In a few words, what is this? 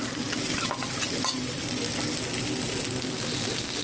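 griddle sizzle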